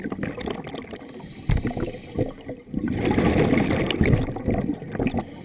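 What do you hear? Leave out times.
Scuba diver's regulator underwater.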